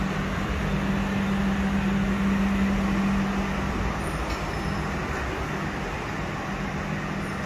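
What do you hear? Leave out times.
c2c Class 357 Electrostar electric multiple unit pulling out of the platform.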